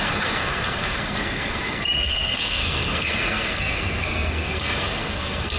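Badminton-hall sounds: a few short, high squeaks of court shoes on the floor, the loudest about two seconds in, and a couple of sharp knocks, over the low hum of a large sports hall.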